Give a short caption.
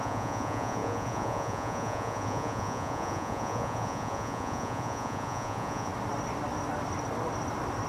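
A steady, high-pitched insect trill that pulses rapidly and evenly without a break, over a low steady hum and an even wash of background noise.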